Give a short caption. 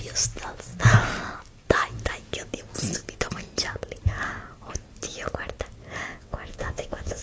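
A woman whispering, with many short, sharp clicks scattered between the whispered phrases.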